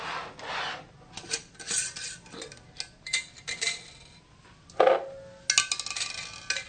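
Glass mason jars, metal lids and a metal stirring tool being handled: a rubbing scrape near the start, scattered light knocks, then one loud clink about five seconds in that rings on briefly. A run of quick clicks and scrapes follows as a metal lid is fitted to a jar.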